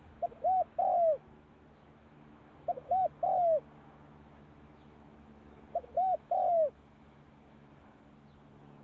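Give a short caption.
Spotted dove cooing.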